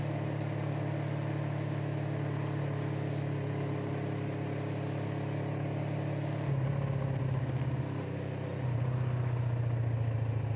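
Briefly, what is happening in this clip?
1981 Suzuki GS450's air-cooled parallel-twin engine running on the move, picked up by a phone microphone.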